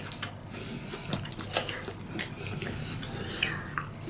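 Close-up eating sounds: takoyaki being chewed with irregular wet mouth clicks and smacks, mixed with light taps of a fork against the food tray.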